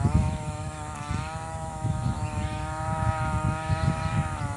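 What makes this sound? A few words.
engine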